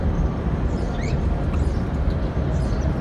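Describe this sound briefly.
Steady low outdoor background rumble with scattered short, high bird chirps.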